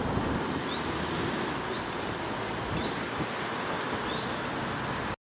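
Steady rushing noise of flowing river water over a low traffic hum, with a faint short high chirp repeating about once a second; it cuts off suddenly near the end.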